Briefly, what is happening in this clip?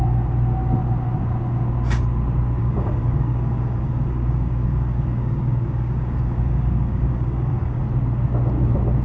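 Interior running noise of an N700 series type 5000 Shinkansen motor car: a steady low rumble from the bogies and rails. Faint traction-inverter tones fall in pitch as the train slows.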